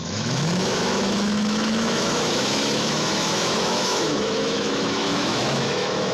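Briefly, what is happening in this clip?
Engines of a 1969 Plymouth and a 1974 Plymouth 'Cuda held at a steady rumble on the drag-strip start line.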